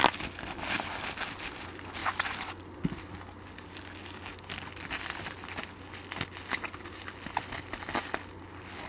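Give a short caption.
Plastic bubble wrap crinkling and crackling as it is handled and unrolled, with scissors snipping through the packing tape and a few louder sharp snaps.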